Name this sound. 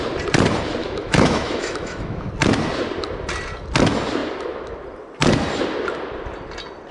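shotgun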